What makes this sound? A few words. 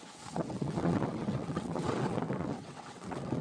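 wind noise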